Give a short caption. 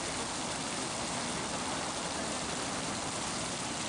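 Ground-level fountain jets spraying and splashing steadily onto wet paving.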